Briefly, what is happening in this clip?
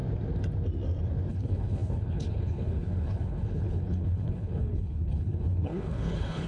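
Road and engine noise inside a moving car's cabin.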